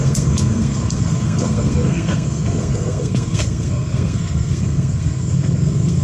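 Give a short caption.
Indistinct voices over a steady low rumble and hiss.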